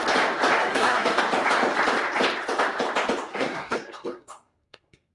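Audience applauding: a dense run of hand claps that dies away about four seconds in, followed by a few scattered last claps.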